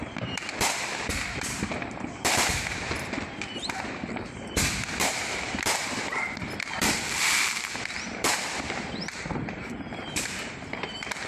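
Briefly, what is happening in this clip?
Fireworks going off in rapid, irregular succession: dozens of sharp bangs and pops over a continuous crackle.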